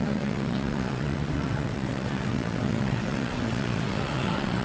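Steady city traffic noise: the low rumble of many car and truck engines on a busy multi-lane road.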